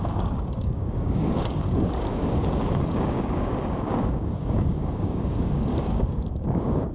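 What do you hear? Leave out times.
Wind buffeting the microphone and tyres rolling over a dirt and gravel trail as a downhill mountain bike descends, with clicks and rattles from the bike over bumps.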